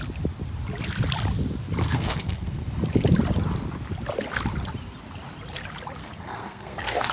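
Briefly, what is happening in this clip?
Shallow lake water sloshing and splashing against a pebbly shore as a hand stirs it and lifts out stones, with irregular splashes over a low rumble of wind on the microphone.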